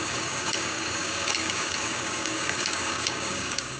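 Pressurised Instant Pot Duo Plus at the end of its cook cycle: a faint steady hiss of steam seeping at the lid's steam release valve, with irregular sharp ticks roughly every half second to second.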